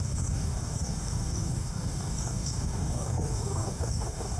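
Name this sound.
quail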